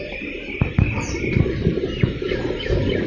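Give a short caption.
Outdoor ambience of wild birds calling: many short, falling high chirps.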